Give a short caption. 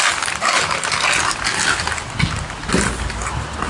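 Short rustles and clicks as a green push-along lawn spreader and a plastic tub are handled.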